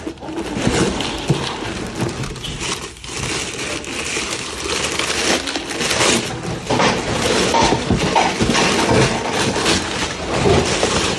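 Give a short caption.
Tissue paper crinkling and rustling as hands unwrap it from around a modem and lift the modem out of its cardboard box.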